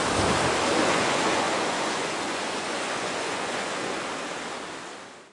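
Ocean surf washing on a beach, a steady rush of breaking waves that dies away over the last few seconds and cuts off just before the end.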